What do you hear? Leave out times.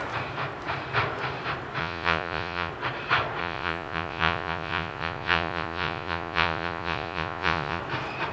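CNJ 0-6-0 steam locomotive No. 113 and its train running, with a rapid, irregular clatter of short beats over a steady hiss, getting slightly louder.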